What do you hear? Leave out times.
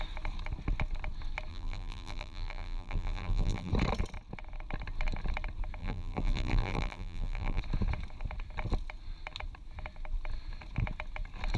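Mountain bike running down a rough dirt trail: tyres and frame rattling and knocking over roots and bumps, with a constant low rumble of wind and ride noise on the microphone.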